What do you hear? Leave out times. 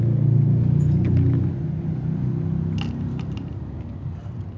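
Dry cat kibble dropped from a hand, clattering in scattered clicks onto an upturned plastic container and a tile floor.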